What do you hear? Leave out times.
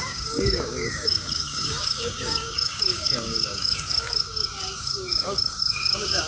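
Chorus of periodical cicadas.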